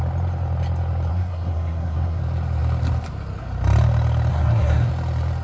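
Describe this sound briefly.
Diesel farm tractors ploughing, their engines labouring under load with the level swelling and dipping, and scattered clattering knocks from the plough working the rough ground.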